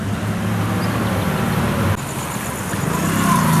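Road traffic going by: a steady wash of car noise that shifts in character about halfway through.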